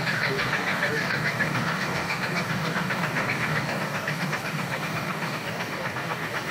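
Quarter-scale park train running off into the distance: a rapid, even clicking over a low steady rumble, slowly fading.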